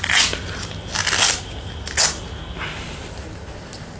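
Hook-and-loop (velcro) wrist strap of a motorcycle glove being pulled open and pressed, giving three short ripping, crackling bursts, the middle one the longest.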